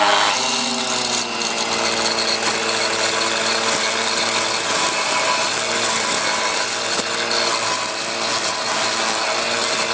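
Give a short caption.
Electric angle grinder fitted with a metal blade, working as a push grass cutter, running at speed and cutting through tall dry grass.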